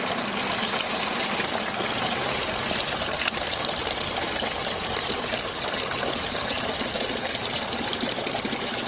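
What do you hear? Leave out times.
Water from two garden hoses pouring steadily into five-gallon plastic buckets during a timed flow test of the hose supply.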